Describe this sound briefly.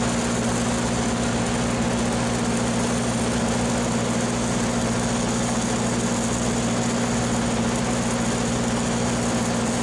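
Heavy machinery engines running steadily: a constant loud drone with several unchanging low tones, from the loader holding the pipe and the engine-driven welding machines.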